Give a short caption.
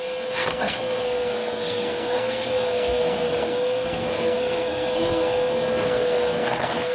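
Upright vacuum cleaner running with a steady, slightly wavering motor tone while its crevice tool sucks up confetti and glitter from carpet. Scattered sharp clicks and crackles come as the pieces are pulled into the nozzle and up the hose.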